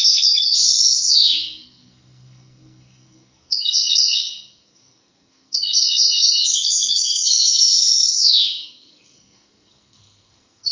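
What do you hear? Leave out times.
European goldfinch singing: four bursts of fast, high twittering notes.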